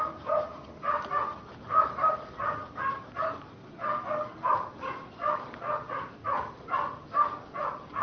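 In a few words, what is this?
animal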